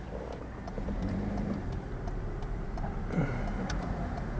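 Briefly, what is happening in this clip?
Car pulling away from a standstill and accelerating, heard from inside the cabin: engine and road noise build steadily louder as it picks up speed. A few light clicks come through along the way.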